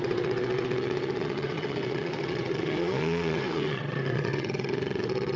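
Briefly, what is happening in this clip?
Honda NSR250R MC18's two-stroke V-twin idling.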